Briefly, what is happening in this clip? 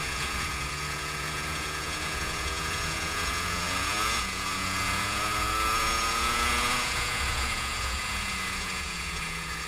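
Go-kart engine heard from on board the kart, its pitch climbing as it accelerates and falling as it slows for corners, several times over.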